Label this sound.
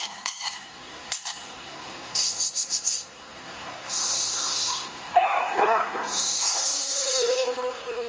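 shushing and puppy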